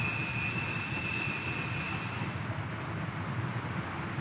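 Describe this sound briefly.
Altar bell ringing at the elevation of the host.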